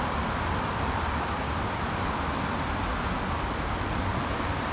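Steady road-traffic ambience: an even, continuous wash of vehicle noise with no single car pass or horn standing out.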